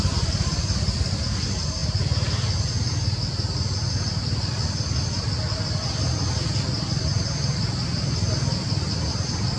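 Steady high-pitched insect chorus from the forest, with a higher pulsing note repeating about once a second, over a constant low rumble.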